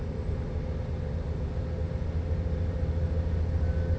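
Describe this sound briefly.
Alstom LINT 41 H diesel multiple unit under way, its diesel engine giving a steady low drone.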